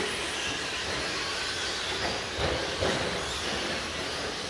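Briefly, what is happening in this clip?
Radio-controlled short course trucks racing on a dirt track: several motors whining up and down in pitch over a steady hiss of tires and dirt, with a few knocks from landings or contact.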